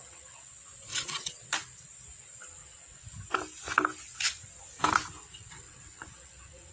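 Mangosteens tumbling out of a plastic soft-drink-bottle fruit picker and dropping into a plastic basket: clusters of knocks and thuds about half a second in, around three and a half seconds in and just after four and a half seconds in, the later ones loudest. A steady high insect chirring goes on behind.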